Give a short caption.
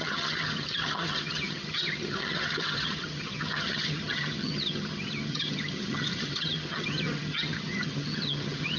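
Small birds chirping and twittering in short repeated calls over a low outdoor hiss, with soft splashes and squelches from a young African elephant wading through shallow muddy water.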